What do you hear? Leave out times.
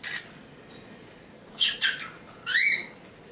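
Small pet parrot giving a string of short squawks and chirps, about five calls, several sliding upward in pitch.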